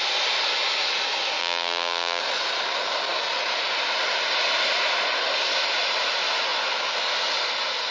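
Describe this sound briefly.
Harrier jump jet hovering.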